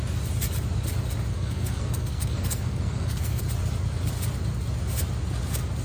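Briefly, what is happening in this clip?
Steady low rumble of road traffic, with faint scattered ticks as salt is shaken from a plastic bottle into a stew pot.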